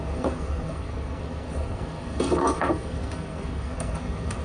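Light metallic clicks, then a short clinking rattle about two and a half seconds in, from small screws being fitted by hand into the side of a metal rack-mount chassis.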